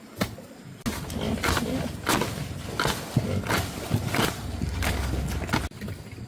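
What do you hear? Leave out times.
A hand tool chopping with a steady rhythm.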